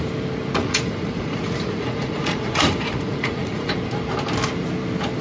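Scattered light clicks and taps of plastic parts as the opened scanner unit of a Xerox WorkCentre 3335/3345 is taken apart by hand, with its scan carriage and drive belt being freed. One click about two and a half seconds in is louder than the rest, over a faint steady hum.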